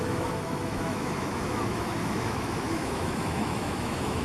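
Whitewater rapids of a fast mountain river rushing over and between rocks: a steady, unbroken rush of water.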